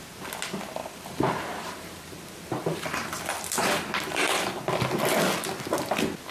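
A large mass of mixed slimes, some with foam beads, kneaded and stretched by hand in a plastic tub: irregular squishing and clicking sounds, sparse at first and more frequent in the second half.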